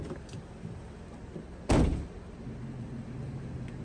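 A car engine idling with a steady low hum, and one loud car door slam about two seconds in.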